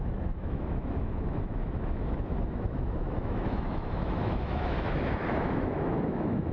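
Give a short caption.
Wind buffeting an action camera's microphone in paraglider flight: a loud, steady rumbling rush.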